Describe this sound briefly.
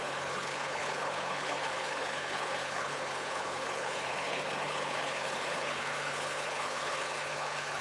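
Riding lawn tractor engine running steadily as the tractor is driven across a lawn.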